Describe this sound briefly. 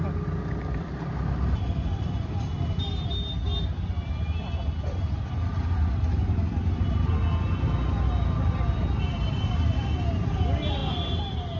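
Motorcycle engines running at low speed in congested street traffic, a steady low hum under general road noise.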